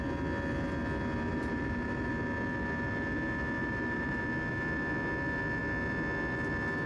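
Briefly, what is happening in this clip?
Airbus A320 jet engines in flight heard from inside the cabin next to the wing: a steady roar with several steady whining tones riding on it.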